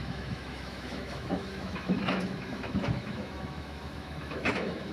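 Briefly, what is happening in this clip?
Kobelco hydraulic crawler excavator running steadily under load while digging and loading soil.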